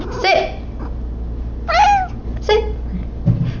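A domestic cat meowing several times in short calls, the loudest just after the start and another, rising and falling, about two seconds in.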